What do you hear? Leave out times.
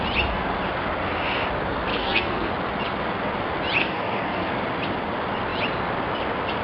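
Small birds chirping.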